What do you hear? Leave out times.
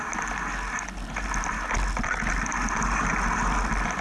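Mountain bike descending a dirt forest singletrack: tyres rolling over dirt and leaves with the bike rattling, over a steady low rumble, broken by sharp knocks from bumps.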